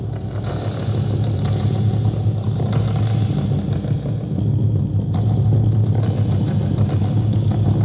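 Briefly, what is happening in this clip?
Soft felt mallets rolled rapidly on a large black wrapped sculpture, played through a loudspeaker, make a loud, dense low rumble.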